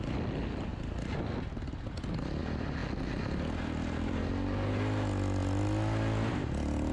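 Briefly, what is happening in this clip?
Dirt bike engine running under way.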